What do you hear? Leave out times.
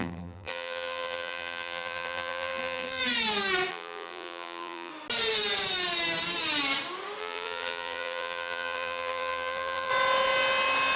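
Handheld electric power planer running with a steady high whine.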